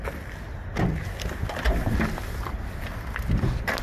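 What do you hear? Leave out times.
Car doors, trunk lid and trunk floor cover of a 2014 Toyota Camry being opened and shut by hand: several separate thumps and clunks.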